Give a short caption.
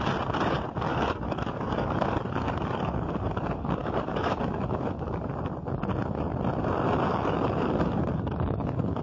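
Vintage diesel intercity bus running close alongside on an uphill grade: a steady engine drone mixed with road and tyre noise.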